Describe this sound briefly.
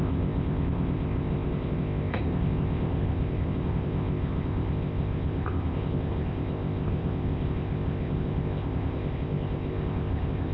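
Airbus A319 cabin noise in flight: the steady drone of the engines and rushing air, with a constant low hum underneath.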